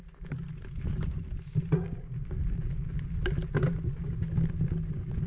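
Mountain bike riding a dirt singletrack: steady low rumble of wind on the camera microphone and tyres on the dirt, with a few sharp rattles of the bike over bumps about two, three and a half and four seconds in.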